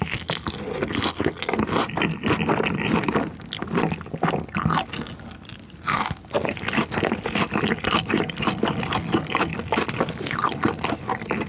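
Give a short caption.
Close-miked eating of a yangnyeom-sauced fried chicken drumstick: biting and chewing with many quick, sharp crunches of the fried coating throughout.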